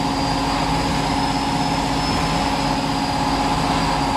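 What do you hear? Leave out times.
Steady machine hum from an idling CO2 laser engraving machine and its fans, with a constant low tone and a thin high whine that wavers slightly.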